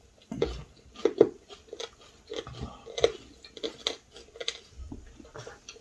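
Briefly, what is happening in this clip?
People eating with chopsticks from ceramic bowls: chewing, and many light clicks of chopsticks against the bowls.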